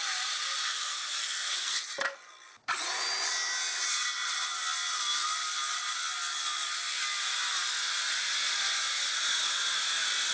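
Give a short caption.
Ryobi cordless circular saw cutting a 19 mm Tasmanian oak board: the blade runs steady and loud through the wood, with a high, hissing edge.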